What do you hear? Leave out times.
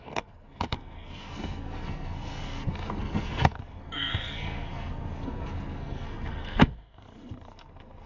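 Knocks and rustling from handling things inside a car cabin, over a steady low hum.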